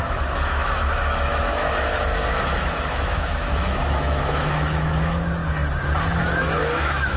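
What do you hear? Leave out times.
Jeep engine pulling under load.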